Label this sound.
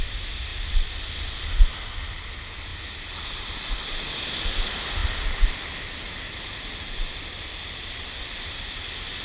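surf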